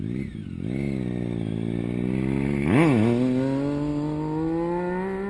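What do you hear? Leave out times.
Triumph Street Triple 675's three-cylinder engine heard from across the lot, rising and falling as the bike rides around, with several sharp revs that go with wheelie attempts.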